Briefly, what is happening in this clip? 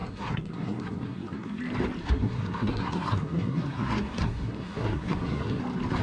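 Wind buffeting the microphone and water slapping against the hull of a small boat at sea, with scattered knocks.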